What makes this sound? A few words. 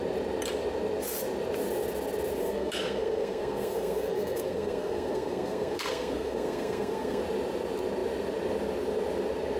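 marker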